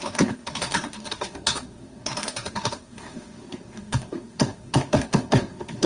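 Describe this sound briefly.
Typing on a computer keyboard.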